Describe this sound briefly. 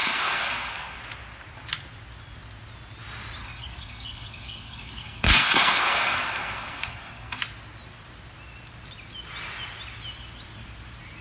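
Four rifle shots from a .308 Winchester Remington 700, heard from about 30 yards, each a sharp crack with a trailing echo.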